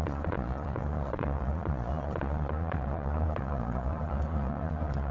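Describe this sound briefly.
Crackling fireworks.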